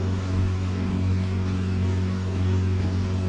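Outboard motor running steadily at cruising speed, a constant low drone, over the rush of wind and churning wake water.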